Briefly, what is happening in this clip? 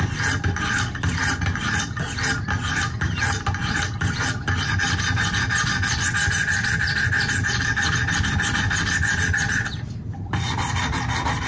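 Sharpening stones on a Wicked Edge guided sharpening system rubbed in alternating strokes along a clamped pocket knife's steel edge: a quick, even rasping rhythm as the stones grind out chips in the edge and reestablish the tip.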